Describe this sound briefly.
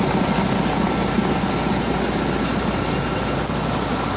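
Diesel engine of a Wirtgen 2000DC cold milling machine running steadily.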